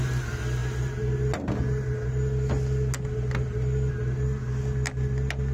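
BMW M54B30 3.0-litre inline-six, freshly rebuilt with Schrick's most aggressive camshafts and not yet tuned, idling steadily. About six sharp clicks sound over it, the loudest about one and a half seconds in, as the quick-release hood pin latches are pressed.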